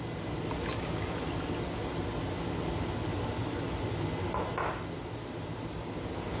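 Red mixed fruit and vegetable juice poured in a steady stream from a glass measuring cup into a glass jug, splashing into the juice already there. Two brief sharp sounds, like glass touching glass, come a little past halfway.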